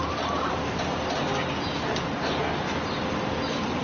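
Hens clucking quietly in short, scattered sounds.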